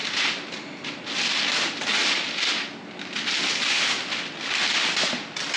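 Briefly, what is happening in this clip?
Masking paper and tape being peeled off a freshly painted car body.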